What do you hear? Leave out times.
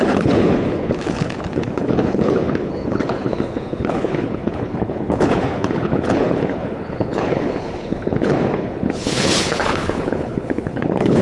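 Fireworks and firecrackers going off: many sharp bangs and crackling.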